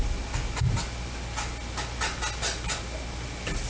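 Fingers pressing and rubbing paper letter stickers down onto a textured wooden board: two soft low thumps in the first second, then a run of short scratchy rubs, and a brief hiss near the end.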